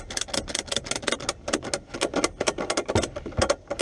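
Ratchet strap's ratchet handle being worked back and forth, its pawl clicking over the gear teeth in fast runs of sharp clicks, several a second, as the strap is tightened down to secure a load.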